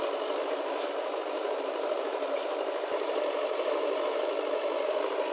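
Diesel engines of a JCB 3DX backhoe loader and a Mahindra tractor running steadily.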